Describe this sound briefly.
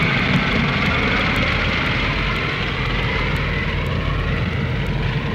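Propeller airliner's piston engines droning through a landing approach and touchdown.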